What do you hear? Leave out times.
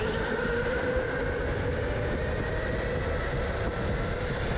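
Onboard sound of an electric go-kart at racing speed. The motor's whine rises and falls in pitch as it speeds up and slows for corners, over a steady low rumble from the tyres and chassis.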